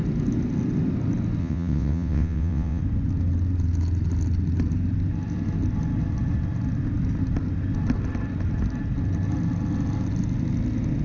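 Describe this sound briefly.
Vehicle driving off-road on a dirt track: a steady low rumble of engine and tyres.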